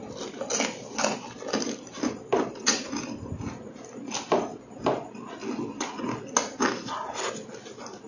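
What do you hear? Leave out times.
Close-miked chewing and lip-smacking of pork innards and rice eaten by hand, a run of short, wet mouth clicks and smacks at irregular intervals.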